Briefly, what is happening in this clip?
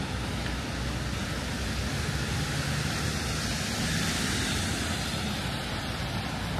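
City street traffic: a steady rumble of cars and buses.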